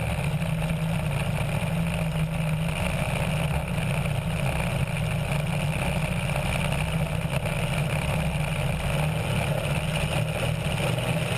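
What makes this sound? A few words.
hydroplane engine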